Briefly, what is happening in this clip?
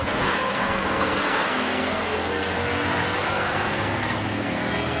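Several hobby stock race cars running at racing speed on an oval track, their engines revving up and down as they pass and work through the corners.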